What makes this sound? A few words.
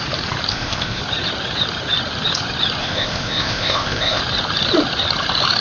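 insect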